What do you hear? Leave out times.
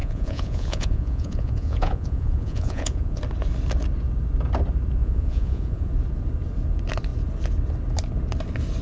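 Glossy chrome trading cards being handled and flipped through by hand: scattered light clicks and rustles as the cards slide over one another, over a steady low hum.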